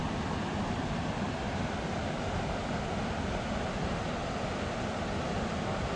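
Steady rushing noise of flowing river water, with wind buffeting the microphone.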